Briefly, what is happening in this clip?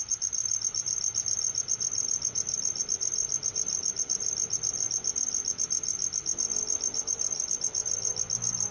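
Cricket chirping.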